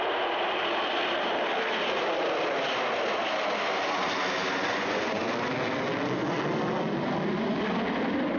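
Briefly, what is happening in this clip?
Tupolev Tu-160 bomber's four NK-32 turbofans running at full takeoff power as it climbs out low overhead.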